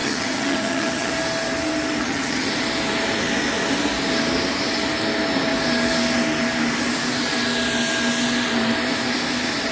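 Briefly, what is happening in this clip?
Shark upright vacuum cleaner running steadily as it is pushed and pulled across a thick shag rug. The motor's hum holds a steady tone, while the whoosh of its airflow rises and falls with each stroke.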